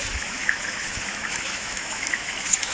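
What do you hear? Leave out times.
Shallow stream running over rocks, a steady rushing trickle.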